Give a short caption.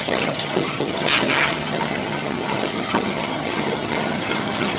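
Fresh water being poured into the fill hole of a 55-gallon plastic drum, a steady pouring and filling sound.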